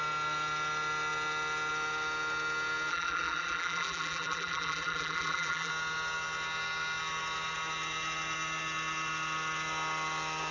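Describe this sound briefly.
Rockwell Sonicrafter oscillating multi-tool, mounted under a small table with a cut-down blade, running at its lowest speed while cutting hinge slots in balsa.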